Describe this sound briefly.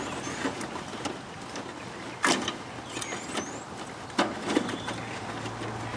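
Wires with push-on spade connectors being fitted to the terminals of a new capacitor in a heat pump's outdoor unit.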